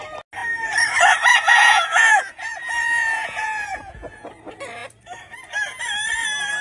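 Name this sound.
rooster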